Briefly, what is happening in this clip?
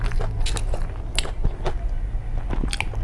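Close-miked eating of snail curry with rice: wet chewing and crunching, with many sharp clicks and smacks.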